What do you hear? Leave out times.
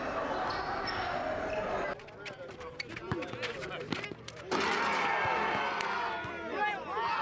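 Basketball game sound in a gym hall: a crowd of spectators yelling and cheering over a bouncing ball.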